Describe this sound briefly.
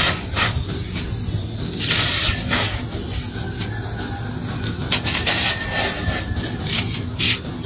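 Dry cement lumps crumbled and crushed between bare hands, with irregular gritty crunches and dry powder trickling out of the fingers onto a heap of loose cement.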